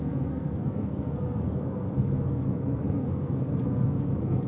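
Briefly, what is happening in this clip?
A car's engine and tyre road noise while driving at steady speed, heard from inside the car.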